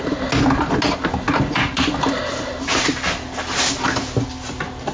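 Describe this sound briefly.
Irregular clicks, knocks and light rattles of a Technics SL1400MK2 turntable's parts and clear plastic dust cover being handled during reassembly.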